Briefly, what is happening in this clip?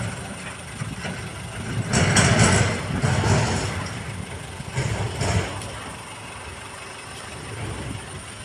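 Diesel engine of a transit concrete mixer truck running steadily, with heavy trucks on the road adding louder swells.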